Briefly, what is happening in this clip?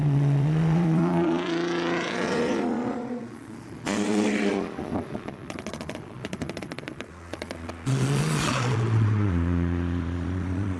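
Modified cars accelerating away one after another, their engines revving with the pitch climbing through each pull.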